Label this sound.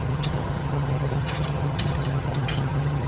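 building bricks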